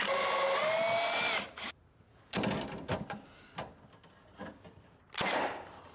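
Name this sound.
cordless drill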